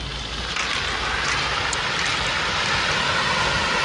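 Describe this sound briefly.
Ocean surf breaking and washing up and back over a pebble beach.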